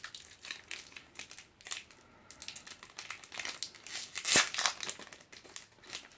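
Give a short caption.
A foil trading-card booster pack being torn open and crinkled by hand, a dense run of crackles and rips.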